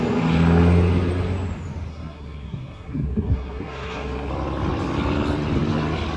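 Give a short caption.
Straight-piped diesel semi truck accelerating with a trailer.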